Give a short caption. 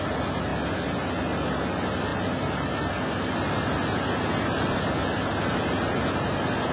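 High-pressure water jets from the nozzles of a single-arm touchless automatic car wash spraying a minivan: a loud, steady hiss of spray.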